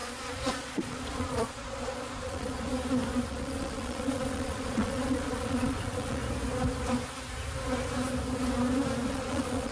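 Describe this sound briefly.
Honey bees buzzing in a steady hum over an open hive, with bees flying close past the microphone. Sharp clicks and knocks recur through it as wooden frames are worked with a hive tool.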